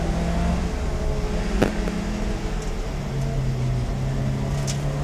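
Mazda MX-5 Cup race car's four-cylinder engine running steadily under load on track, heard from the onboard camera. Its note drops about three seconds in and picks back up under a second later. Two sharp clicks come through, one about one and a half seconds in and one near the end.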